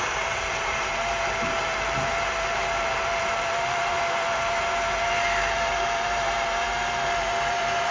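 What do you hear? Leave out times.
Ninja BLAST cordless portable blender's battery-powered motor running one long blend cycle, its blade churning a smoothie with frozen pieces in it. A steady whine that holds one pitch, described as quite a long spin.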